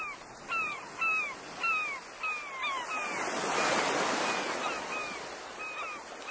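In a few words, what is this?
waves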